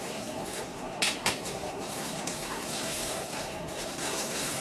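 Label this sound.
hiss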